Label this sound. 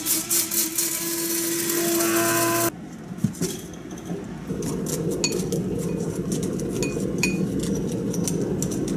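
blender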